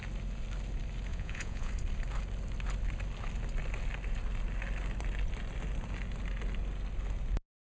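Steady low wind rumble on the microphone, with scattered light crackling and crunching of gravel as a loaded canoe on a wheeled cart and a person on foot pass over a gravel road. The sound cuts off abruptly near the end.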